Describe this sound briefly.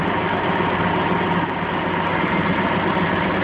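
Crane engine running steadily at an even pitch while it holds a rooftop air-conditioning unit on its cables.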